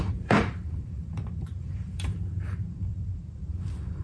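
A single sharp plastic click about half a second in as a mains plug is pulled out of a power strip, followed by a few faint ticks of handling.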